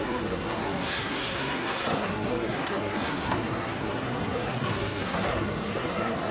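AGREX Sharp & Kögel sawmill line running: a steady machinery hum under continuous clatter, with several brief, brighter surges of higher noise along the way.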